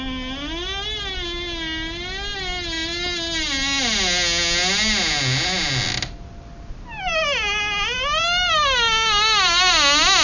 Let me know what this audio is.
Sound effects > Objects / House appliances
I recorded a noisey squeaking wardrobe door hinge using a ZOOM H4 digital recorder.